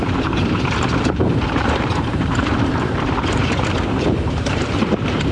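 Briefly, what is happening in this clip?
Raw action-camera audio of a mountain bike riding down a rocky dirt trail: a steady rush of tyre noise over loose dirt and stones, with constant small rattles and knocks from the bike.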